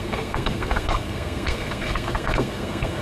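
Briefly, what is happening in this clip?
Irregular light clicks and rattles from hands handling and unplugging wires and connectors in a hot tub's control box, over a steady low hum.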